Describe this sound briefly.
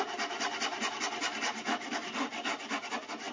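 Fine-toothed hand saw cutting through softwood boards in quick back-and-forth strokes, with three short breaks in the sawing.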